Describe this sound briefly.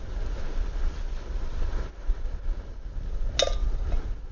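Wind buffeting the microphone: a steady, heavy low rumble with rushing noise throughout.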